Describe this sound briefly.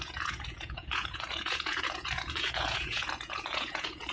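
Wind rumbling on the microphone, with a dense, irregular crackling patter over it throughout.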